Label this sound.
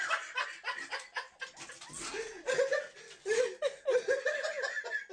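laughter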